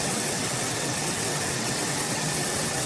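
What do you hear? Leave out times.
Steady rushing roar of jet engines running on the flight line, with a thin steady whine.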